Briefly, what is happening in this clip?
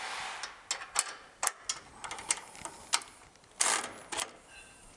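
Hand socket ratchet tightening the nuts on a trailer jack bracket's clamp bolts, with a 17 mm wrench holding the other side: repeated bursts of ratchet clicking on the return strokes, among single metal clinks of the tools on the steel bracket.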